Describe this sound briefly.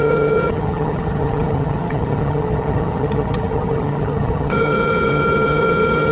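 Ringback tone of an outgoing smartphone call that is ringing unanswered, heard through the phone's speaker.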